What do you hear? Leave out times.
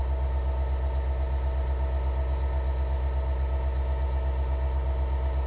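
Diesel locomotive engines of a CSX freight train running with a steady low drone and several steady tones, unchanging throughout.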